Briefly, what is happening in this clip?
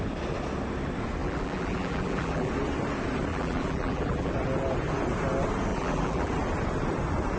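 Steady wind buffeting the microphone on a moving Honda Activa 6G scooter, with the scooter's running and road noise underneath.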